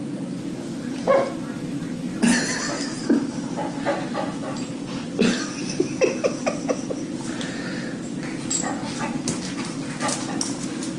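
A Pembroke Welsh Corgi puppy making short, scattered yips during play, a few seconds apart, with a quicker run of them in the middle.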